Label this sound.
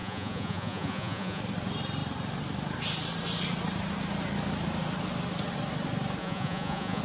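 vehicle engine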